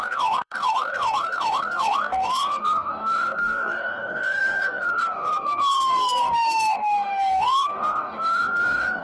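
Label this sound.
siren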